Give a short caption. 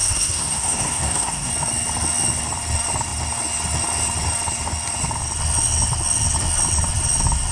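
WS-15 turbofan scale model running, its fan and compressor blades spinning with a steady whirring hiss and high whine over a low hum.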